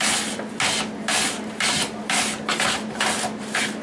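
Potato being slid back and forth across the blades of a Tupperware Mandoline, cutting French fries: a rasping slice about twice a second.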